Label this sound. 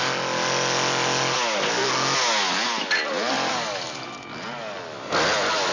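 chainsaw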